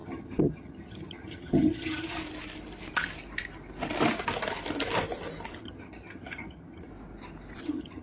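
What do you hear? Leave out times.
Close-up eating sounds of panipuri: scattered crunches and clicks as the crisp puris are bitten and chewed, with occasional light clinks of a dish.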